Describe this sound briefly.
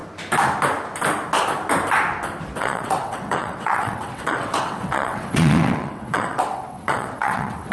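Table tennis rally.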